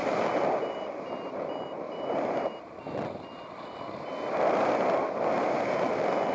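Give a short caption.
Paragliding variometer beeping its climb tone, a rapid run of short high beeps that steps up and down in pitch as the lift varies. Under it, air rushing past the pilot and microphone, swelling and easing with the gusts.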